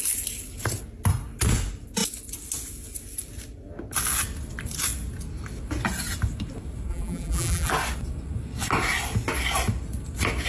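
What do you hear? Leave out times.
Chef's knife dicing an onion on a bamboo cutting board: irregular sharp knocks of the blade striking the wood, in runs with short pauses.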